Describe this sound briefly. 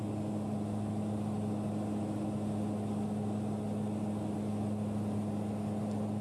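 A turboprop airplane's engine and propeller heard from inside the cabin in cruise flight: a loud, steady low drone with two strong low tones over an even rushing hum.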